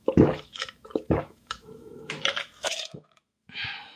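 Close-miked gulping and swallowing as a drink is taken from a glass jar, about six gulps in three seconds.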